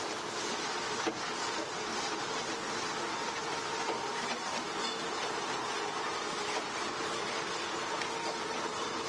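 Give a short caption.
Industrial crushing machine running steadily.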